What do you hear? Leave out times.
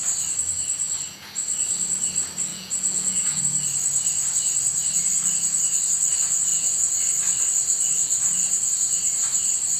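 A steady night chorus of insects: a loud, continuous high-pitched trill.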